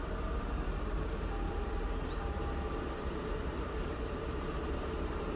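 Lexus SC430 retractable hardtop closing: the roof mechanism runs with a steady low hum and a faint steady whine.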